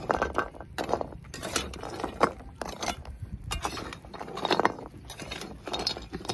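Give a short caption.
Metal spatula scraping and clinking against an iron kadhai while lumps of multani mitti (fuller's earth) are stirred and turned as they roast, the lumps knocking in the pan.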